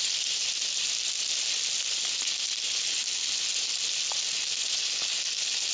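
Marbled beef steak sizzling in melted fat on a small metal griddle plate over campfire coals: a steady frying hiss with a few small pops.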